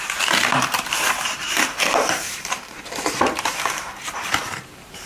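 Thin cardboard box torn open along its perforated strip and its lid folded back: irregular rustling and crackling of card, with a few sharp snaps.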